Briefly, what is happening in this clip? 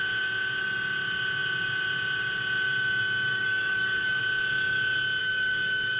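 Hughes OH-6A helicopter heard from inside its cockpit: the Allison T63 turboshaft's steady high whine, two steady tones, over a low rumble from the rotor.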